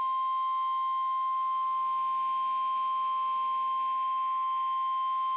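NOAA Weather Radio's 1050 Hz warning alarm tone: one steady high-pitched tone, sounding ahead of a tornado warning broadcast. Near the end a click and a short, slightly higher beep cut in briefly over it.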